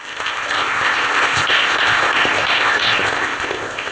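Audience applauding: many hands clapping that swell just after the start and die away near the end.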